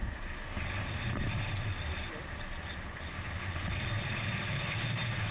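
Wind rushing over an action camera's microphone in paraglider flight: a steady low rumble under a rushing hiss, with two sharp clicks, one about a second in and one near the middle.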